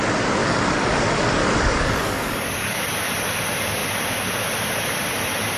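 Creek water running over shallow rock ledges and riffles, a steady hiss that thins slightly about two seconds in.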